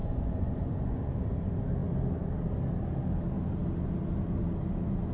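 Steady low rumble of a car driving on an asphalt highway: engine and tyre road noise heard from inside the cabin.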